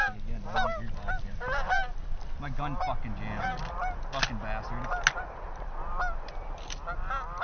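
Canada geese honking and clucking, many short calls overlapping, thinning out in the second half.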